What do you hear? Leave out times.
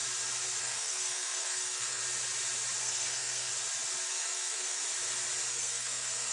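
Home-built knife-making belt grinder running steadily with no work on it: the sanding belt hisses over its wheels with a constant high whir.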